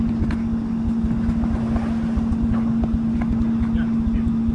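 An engine or motor running at a steady speed, a constant unchanging hum, with wind rumbling on the microphone.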